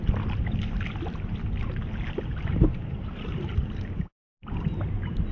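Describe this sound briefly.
Pool water splashing and sloshing as a wet fabric mermaid tail is moved and lifted in it, with many small irregular splashes.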